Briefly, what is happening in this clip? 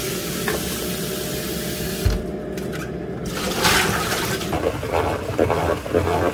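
Tap water running into a plastic salad spinner as hands wash shredded cabbage. In between, a chef's knife slices a tomato on a wooden end-grain chopping board.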